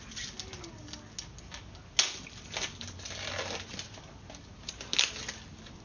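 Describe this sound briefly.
Packaging of a Blu-ray box set being torn and handled: plastic wrap and cardboard rustling and tearing.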